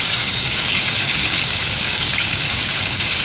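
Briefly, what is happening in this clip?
Pork chops and mushrooms sizzling in a frying pan on a camping stove: a steady hiss with faint crackles.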